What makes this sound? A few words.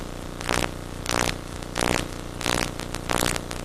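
volleyball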